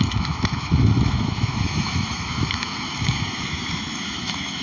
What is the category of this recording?
Sound effects > Vehicles